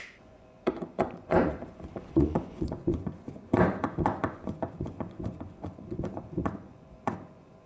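Hand screwdriver turning screws through a metal hinge into a wooden frame: irregular small clicks, scrapes and knocks of the driver, screws and hinge, a few of them sharper. A single sharp click comes just after the start.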